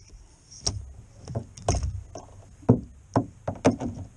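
Sharp plastic clicks and knocks, about eight spread over a few seconds, as a wiper blade is worked off its wiper arm.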